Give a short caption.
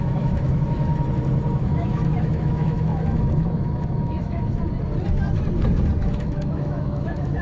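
Onboard recording of a 2009 MAN 18.310 HOCL-NL compressed-natural-gas city bus under way: a steady low engine drone with a faint whine from the driveline and ZF Ecomat automatic gearbox that drifts up and down in pitch.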